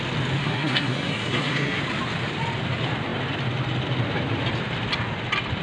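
Steady background rumble with a few sharp metallic clicks, the loudest near the end, as a nut and bolt are fitted by hand on the steel frame of a homemade bending press.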